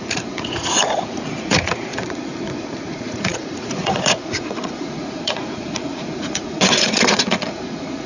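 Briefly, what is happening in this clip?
Plastic LEGO pieces clicking and rattling as a LEGO train locomotive's body is handled and fitted: scattered sharp clicks.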